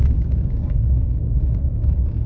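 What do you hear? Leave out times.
Car driving slowly over a rough unpaved road: a steady low rumble of tyres and engine.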